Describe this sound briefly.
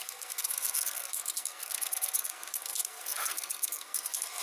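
Hand tin snips cutting along traced lines on the sheet-steel blades of a car's engine cooling fan: a fast, irregular run of crisp metallic snips and clinks.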